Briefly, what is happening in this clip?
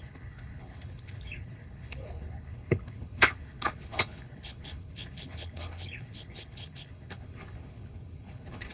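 Kitchen knife slicing a small red onion on a wooden chopping board: two runs of quick, even knocks of the blade on the board, with scattered single taps between them.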